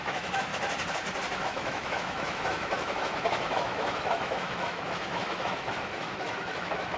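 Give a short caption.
Steam locomotive working a passenger train past, its wheels and the coaches clattering over the rail joints.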